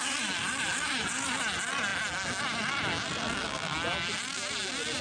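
Two RC racing catamarans' motors buzzing at speed across open water. Their pitch wavers up and down as the boats run and turn.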